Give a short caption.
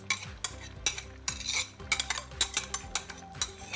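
Metal ladle scraping and knocking against a ceramic bowl in a quick, uneven run of clicks and scrapes, scooping out thick first-press coconut cream (kakang gata), with a low steady hum underneath.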